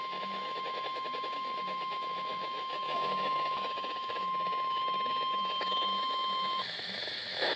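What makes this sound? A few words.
weather radio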